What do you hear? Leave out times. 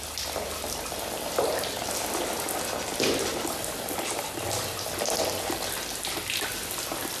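Steady patter of falling water, with many small drops and splashes over a low hum.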